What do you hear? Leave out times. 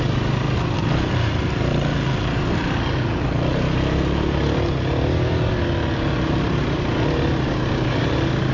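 Dirt bike engine running at a steady trail-riding pace, heard close up from the bike itself, its pitch wavering slightly as the throttle rises and falls.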